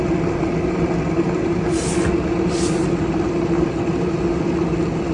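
Aphrodite O3 table-top hair and face steamer heating its water towards the boil: a steady low hum, with two brief hisses about one and a half and two and a half seconds in.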